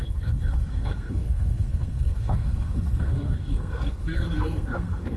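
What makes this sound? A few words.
wind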